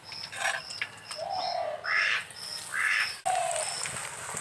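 Birds calling: one bird repeats a short high chirp about twice a second, with a few lower calls in between.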